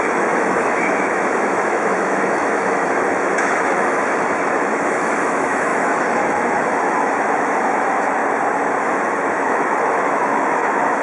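Steady hiss of steam escaping from a standing DR Class 23.10 steam locomotive.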